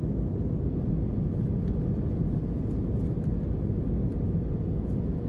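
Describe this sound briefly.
Airbus A320 cabin noise on final approach: a steady low rumble of engines and rushing air, with flaps extended.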